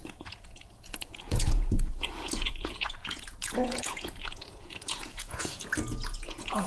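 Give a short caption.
Close-miked ASMR eating sounds: biting and chewing meat.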